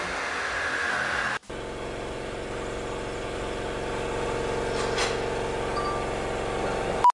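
A steady mechanical drone: a motor or engine running at a constant pitch. It breaks off abruptly at an edit about a second in and carries straight on, and ends with a short blip and a brief dead gap.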